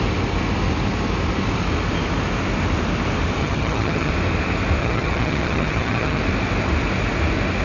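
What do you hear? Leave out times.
Several tractor diesel engines running steadily together, driving rotavators.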